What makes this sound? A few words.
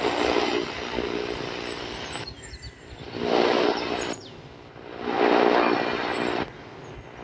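radio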